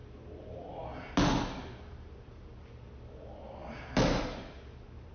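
Two hard punches with the body's weight behind them landing on a handheld impact pad, about three seconds apart, each a sharp smack followed by a short echo.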